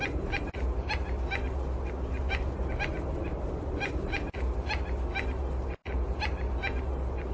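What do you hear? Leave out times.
Gray-breasted mountain toucan calling: a long run of short call notes repeated in quick succession, over a low rumble.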